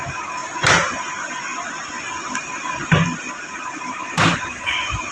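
Three sharp metallic clicks as the clamp ring is worked over a front-load washing machine's rubber door gasket with a screwdriver, the ring snapping into its seat.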